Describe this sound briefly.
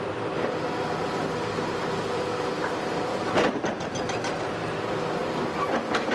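Hitachi Zaxis 350 LCN excavator's diesel engine running steadily under hydraulic load.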